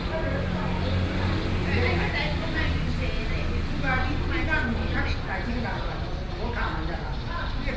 XinLu Park, Taipei City - in the Park
in the Park, Birds singing, Group of woman chatting
Sony PCM D50+ Soundman OKM II
Zhongshan District, Taipei City, Taiwan